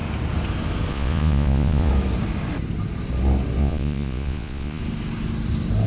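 Road traffic: cars driving past with a steady low rumble. About three seconds in, the sound changes suddenly and its high end drops away.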